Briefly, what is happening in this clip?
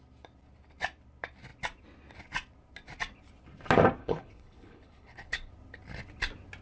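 A pocket knife's thin, rehardened carbon-fibre-handled blade shaving a block of Katalox, a very hard tropical wood.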